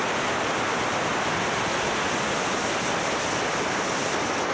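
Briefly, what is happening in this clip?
Steady rushing wind over a motorcycle-mounted camera's microphone at riding speed, with no clear engine note standing out.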